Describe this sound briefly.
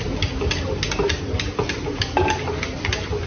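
Wooden pestle pounding in a clay mortar while a spoon turns the salad.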